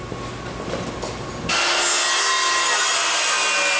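A few light knocks, then a DeWalt circular saw starts suddenly about one and a half seconds in and cuts through a board. It runs loud and steady, its pitch sagging slightly under the load of the cut.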